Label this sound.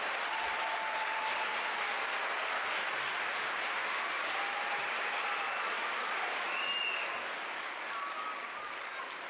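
applause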